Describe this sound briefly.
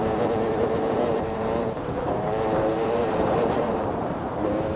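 A 2014 KTM 300 XC-W's single-cylinder two-stroke engine running hard under way, its pitch rising and falling with the throttle and gear changes.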